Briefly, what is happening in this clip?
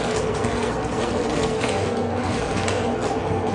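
A pot of chicken broth simmering on the stove, with a steady bubbling crackle over a low, even hum.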